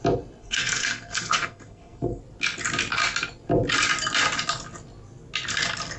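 Peeled almonds poured from a glass bowl into a plastic blender jar, clattering against the jar in several short bursts as they slide out in batches.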